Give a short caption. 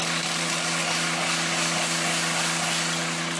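Crane truck's engine running steadily with a constant drone while it lifts a fallen tree.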